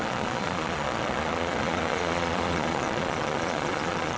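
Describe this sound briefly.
Steady, even noise of road vehicles idling while they wait at the closed crossing, with no distinct events.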